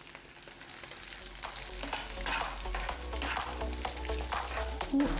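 Scrambled eggs sizzling in a buttered frying pan while being stirred, the utensil scraping and clicking against the pan many times.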